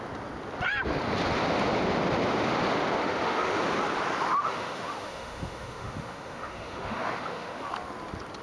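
Shallow surf washing up over flat wet sand, swelling in two long rushes as the waves run in and ease off. A brief high-pitched cry sounds about a second in.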